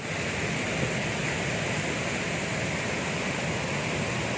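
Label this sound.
waterfall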